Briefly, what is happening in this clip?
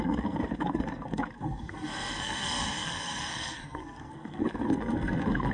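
Scuba breathing through a regulator, heard underwater. Each breath is a short hiss as the diver inhales through the demand valve.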